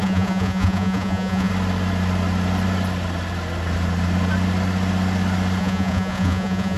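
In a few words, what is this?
bulldozer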